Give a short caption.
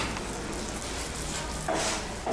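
A stuffed paneer kulcha sizzling softly on a hot tawa while a wooden spatula presses and turns it. About five sharp scrapes and knocks of the spatula against the pan stand out.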